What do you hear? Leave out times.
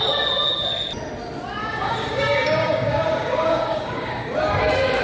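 A basketball bouncing on a hardwood gym floor, with players' voices carrying through the hall.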